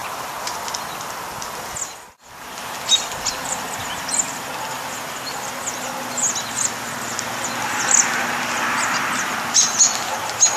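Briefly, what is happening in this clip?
A large winter flock of American robins calling in flight.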